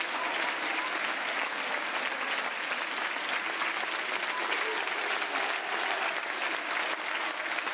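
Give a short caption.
Large football stadium crowd applauding steadily, a dense unbroken clatter of clapping with voices mixed in.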